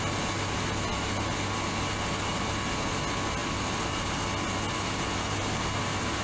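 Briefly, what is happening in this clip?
Ultrasonic tank with immersion transducers running: a steady hiss from the driven water with a low hum and a faint steady whine.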